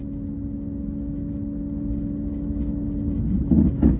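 A road vehicle's engine running at a steady cruising speed, with a constant hum over road rumble. A little after three and a half seconds in come about three short loud sounds.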